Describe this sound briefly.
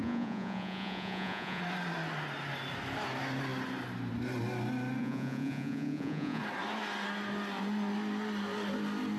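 Renault Clio race cars running hard through tight uphill bends, the engine note falling and climbing again over and over as the revs change.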